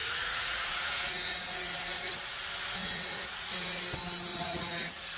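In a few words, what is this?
power tools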